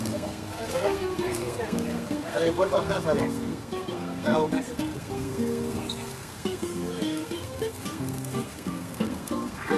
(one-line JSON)
{"title": "Lisbon, Largo Portas do Sol, an observation deck - man playing guitar", "date": "2013-09-26 14:58:00", "description": "a man playing guitar on an observation deck among tourists. another man blatantly trying to sell cheep bracelets and lavalieres. gusts of wind.", "latitude": "38.71", "longitude": "-9.13", "altitude": "44", "timezone": "Europe/Lisbon"}